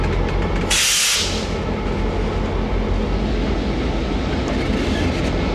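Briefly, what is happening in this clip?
EMD SD9 diesel-electric locomotives, 16-cylinder 567 engines, running as the consist moves slowly past, a steady low drone throughout.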